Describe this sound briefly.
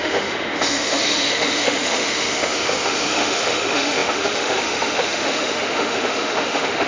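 Electric-hauled passenger train rolling past, its coach wheels clattering steadily over the rail joints.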